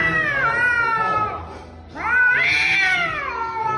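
A cat yowling at another cat: two long, wavering drawn-out calls, the second, about two seconds in, louder and rising then falling in pitch.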